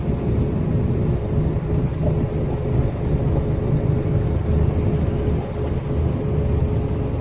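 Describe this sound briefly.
Brick delivery lorry's diesel engine running as the truck drives slowly over rough ground, heard from the cab, with a steady low rumble and a thin steady tone above it.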